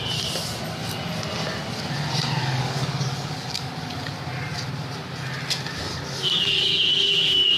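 A sheet of A4 paper being handled and folded by hand, with a few sharp clicks, and a louder scraping sound lasting about a second near the end.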